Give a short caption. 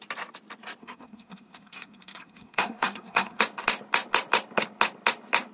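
Julienne peeler shredding a carrot on a cutting board.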